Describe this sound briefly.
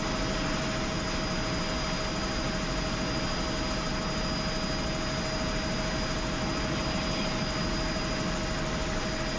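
Helicopter in flight heard from inside the cabin: a steady, loud rush of rotor and engine noise with a constant high whine running through it.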